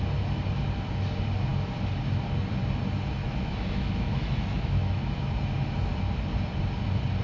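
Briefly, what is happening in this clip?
Steady low mechanical hum with fixed tones through it, unchanging throughout.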